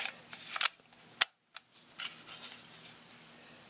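Magazine of a SCCY CPX-2T 9mm pistol being worked in and out of the grip: three sharp clicks in the first second and a half, then light handling noises.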